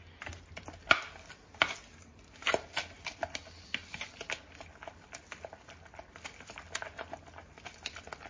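Wire whisk clicking and scraping against a bowl in quick, irregular strokes, beating sour cream and flour into a smooth, lump-free thickener.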